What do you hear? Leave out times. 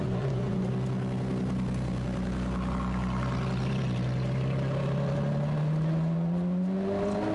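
Ferrari LaFerrari's V12 engine running at low revs as the car rolls off.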